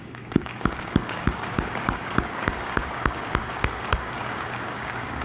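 Audience applauding in a large hall. One pair of hands claps loudly and evenly, about three times a second, over the general clapping, and the applause dies away near the end.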